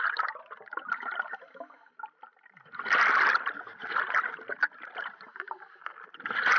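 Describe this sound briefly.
Scuba diver breathing underwater through a regulator, heard from close by.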